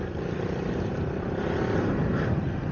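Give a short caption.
Motorcycle engine running steadily while the bike rides along, mixed with low road and wind noise.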